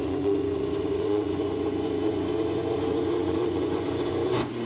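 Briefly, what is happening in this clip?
Kawasaki drag bike engine running on a chassis dyno.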